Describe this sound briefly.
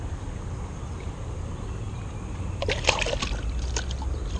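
Steady low wind rumble on an outdoor creek bank.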